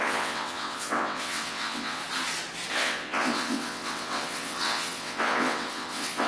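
Chalk writing on a chalkboard: a run of scratchy strokes, each starting sharply, with short gaps as the letters are formed.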